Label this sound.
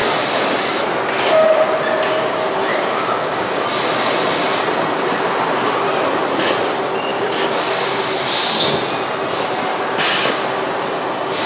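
factory machinery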